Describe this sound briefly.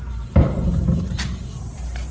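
Hand wet sanding of a base-coated polyurethane vent cap.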